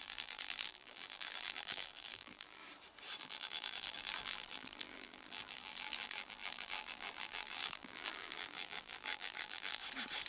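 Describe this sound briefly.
Non-woven abrasive hand pad scrubbed fast back and forth against the steel axle shaft, cleaning the shaft's bearing seat. It comes in several bursts with short pauses.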